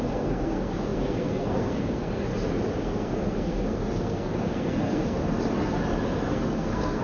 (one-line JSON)
{"title": "berlin, potsdamer straße: neue nationalgalerie - the city, the country & me: new national gallery", "date": "2012-04-26 15:00:00", "description": "audience during the exhibition \"gerhard richter panorama\"\nthe city, the country & me: april 26, 2012", "latitude": "52.51", "longitude": "13.37", "altitude": "34", "timezone": "Europe/Berlin"}